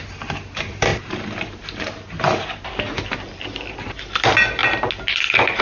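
Kitchen scissors snipping through the top of a small carton, then a plastic spice container being opened and plastic measuring spoons clattering. The clattering, about four and a half seconds in, is louder than the snipping.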